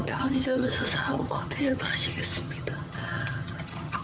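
A woman speaking softly, in a near-whisper close to the microphone, for the first two and a half seconds. After that only a faint low steady hum remains.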